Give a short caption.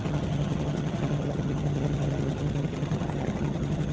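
A steady low rumble.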